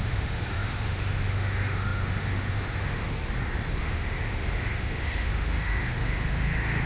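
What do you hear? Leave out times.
Crows cawing now and then, with smaller birds chirping, over a steady low rumble of traffic.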